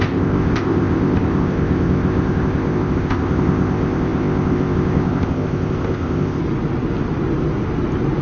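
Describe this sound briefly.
Steady in-flight cabin noise of a Boeing 787-9 airliner: an even low rumble of engines and airflow, with a few faint light clicks.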